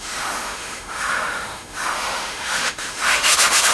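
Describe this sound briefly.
Paper rubbing and rustling under hands as the nozzle of a liquid glue bottle is run along the edge of a patterned paper strip, in repeated scratchy strokes.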